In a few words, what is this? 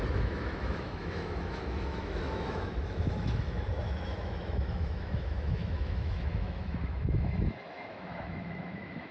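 jet airliner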